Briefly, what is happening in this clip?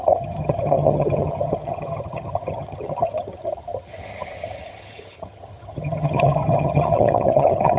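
Scuba diver breathing through a regulator underwater. Short, airy inhalations alternate with longer bubbling exhalations, several breaths in all.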